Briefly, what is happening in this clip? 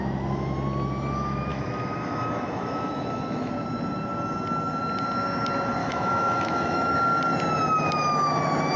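Fire truck siren wailing in one long slow sweep.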